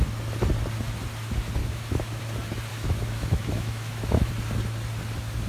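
Motorboat engine running at a steady hum while towing, with wind buffeting the microphone in irregular low thumps.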